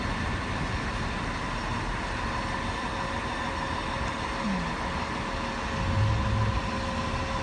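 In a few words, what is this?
crane truck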